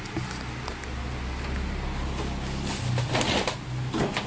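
The plastic casing of an air cooler being handled during disassembly: light knocks and rustling over a steady low hum that swells about half a second in and eases near the end.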